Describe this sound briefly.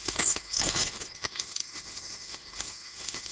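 LEGO bricks and plastic being handled on a tabletop.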